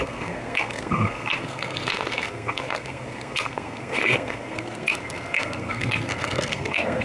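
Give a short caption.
A person biting into and chewing a shawarma wrap close to the microphone, with sharp wet mouth clicks and smacks scattered irregularly through the chewing.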